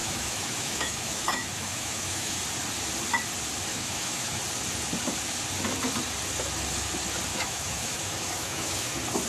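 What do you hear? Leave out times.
Potato strips deep-frying in hot oil in a pan: a steady sizzle with a few small pops scattered through.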